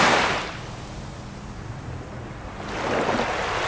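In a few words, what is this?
ocean waves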